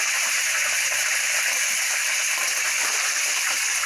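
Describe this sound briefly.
Seasoned cube steaks frying in hot oil in a pan: a steady sizzling hiss that eases off gradually.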